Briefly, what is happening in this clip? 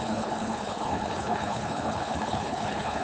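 Factory machinery running steadily: a constant whir with a steady low hum underneath.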